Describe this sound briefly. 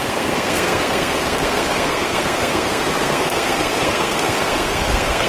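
Steady rushing hiss of shallow river water running over rocks in a riffle.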